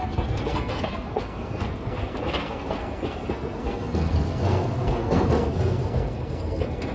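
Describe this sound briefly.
A Hiroden streetcar passing close by, its steel wheels clacking over rail joints and the junction's crossing track.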